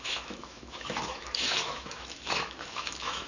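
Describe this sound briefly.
A Weimaraner and a Vizsla play-wrestling: irregular scuffling and dog play noises.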